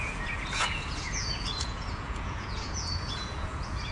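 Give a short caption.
Songbirds chirping and trilling over a steady low outdoor rumble.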